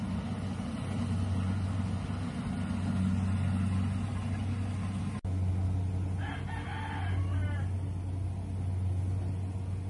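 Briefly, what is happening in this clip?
Rice combine harvester's engine running with a steady low drone.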